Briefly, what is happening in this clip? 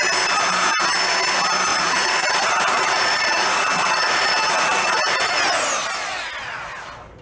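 Handheld belt sander with a fine-grit belt running over a wooden snare drum shell.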